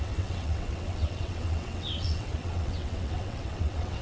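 Steady low rumble of background noise with a few short, high, falling chirps like small-bird calls, two close together about two seconds in and another just before three seconds.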